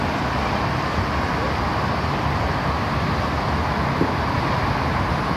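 Steady outdoor city background, a low rumble with a brief dull bump near the end.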